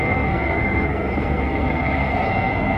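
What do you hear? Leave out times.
Steady mechanical rumble with a constant high-pitched whine over it, unbroken throughout.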